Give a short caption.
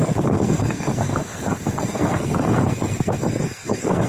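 Handheld electric heat gun running, a steady rushing blow of air with a thin high whine, rising and falling in level as it is swept back and forth to warm the cold glass.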